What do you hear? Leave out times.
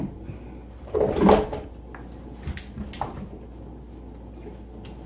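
Hollow plastic knocks and clatters as a plastic skeleton prop is shifted about on a tabletop while it is being wrapped.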